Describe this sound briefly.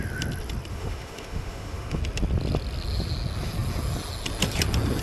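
Wind buffeting the microphone on a moving bicycle, over a steady rumble of tyres on the road, with scattered small clicks and rattles from the bike.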